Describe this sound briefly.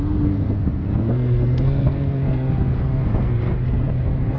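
Off-road vehicle engine running under way, its pitch rising and falling as the throttle is worked.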